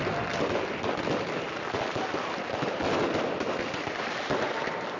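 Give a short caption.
Many fireworks rockets bursting overhead at once: a continuous crackle with frequent sharp bangs and no gap.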